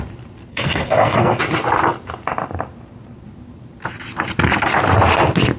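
Pages of a picture book being handled and turned: two spells of paper rustling and crinkling, the first about a second in and the second about four seconds in.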